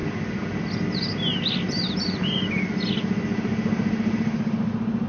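A small songbird twittering: a roughly two-second phrase of quick, high, varied chirps about half a second in, over a steady low hum.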